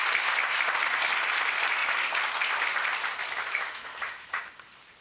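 Audience applauding: dense, steady clapping that thins to a few last separate claps near the end, then cuts off suddenly.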